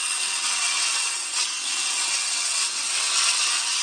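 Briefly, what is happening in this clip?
Milwaukee circular saw cutting through a wooden pallet deck board, a steady loud high-pitched cutting noise with small dips in level as the blade feeds through the wood.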